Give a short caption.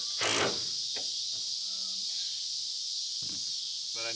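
A steady high-pitched chorus of chirping insects.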